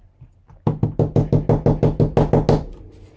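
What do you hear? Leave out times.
An ink pad tapped rapidly against a stamp block.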